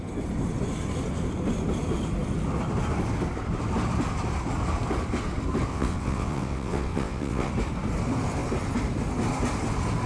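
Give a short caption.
Freight train of open coal wagons rolling slowly past behind a PKP ET22 electric locomotive, the wheels running over the rails.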